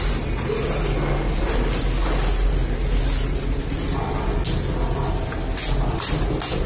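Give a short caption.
Stencil brush scrubbing acrylic paint over a textured MDF clock base, a steady soft rubbing over a low hum.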